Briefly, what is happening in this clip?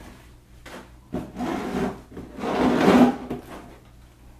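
Rubbing and scraping handling noises.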